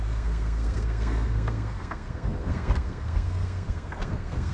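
Small boat on choppy sea: a steady low motor rumble that shifts about two seconds in, water slapping the hull, and wind buffeting the microphone.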